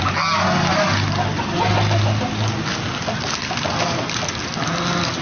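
A chicken clucking twice, loudest about half a second in, over the faint crinkle of plastic cling film being wrapped and squeezed around a stuffed pepper.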